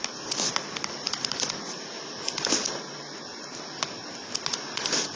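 Stylus tapping on a tablet touchscreen while handwriting: a string of irregular clicks as each stroke starts and ends.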